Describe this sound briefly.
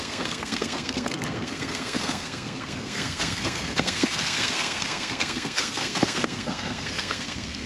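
Mountain bike rolling along a dirt trail: tyre noise and wind rush that swell and ease with speed, with scattered small knocks and rattles from the bike.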